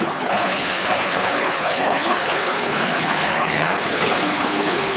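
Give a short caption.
Several motocross bikes racing, their engines revving up and down with many overlapping pitches.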